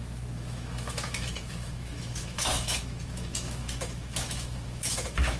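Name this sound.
clothes hanger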